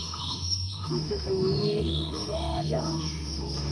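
Outdoor ambience of insects, crickets, trilling steadily, with short bird chirps over it.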